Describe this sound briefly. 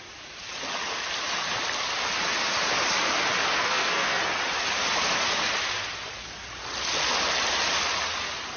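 Small waves washing up over a sandy beach and drawing back.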